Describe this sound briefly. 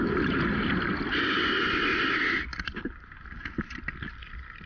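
Open-circuit scuba diver breathing at depth.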